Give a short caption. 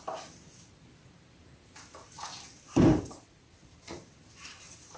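Light clicks and knocks of paint cups and bottles being handled on a work table as acrylic colours are layered into the cups.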